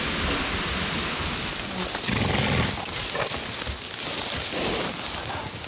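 An equine animal gives two short, noisy blows about three and a half seconds apart, over a steady rustling hiss.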